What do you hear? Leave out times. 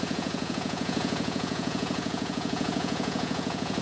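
Band sawmill ripping a mahogany log: the blade and its drive run steadily with a loud, dense cutting noise.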